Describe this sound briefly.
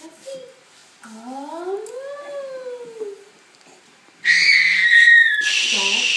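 Wordless vocalisations from a small child.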